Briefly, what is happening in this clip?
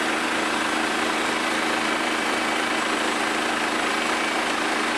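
Portable bandsaw sawmill's gas engine running at high throttle while the band blade saws through a Douglas fir log.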